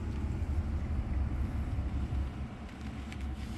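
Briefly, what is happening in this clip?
A Ram 2500's 6.7-litre Cummins inline-six turbodiesel idling steadily in Park, heard as a low rumble from inside the cab.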